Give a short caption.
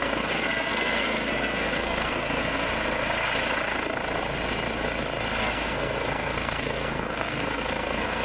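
Eurocopter EC135 T2+ (Airbus H135) helicopter hovering low and setting down: steady, loud main-rotor and twin-turbine noise with a high whine over it, its tones sliding slowly in pitch as the aircraft moves.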